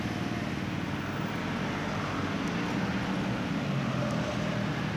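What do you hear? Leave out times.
Slow-moving road traffic: diesel box trucks rumbling past at low speed.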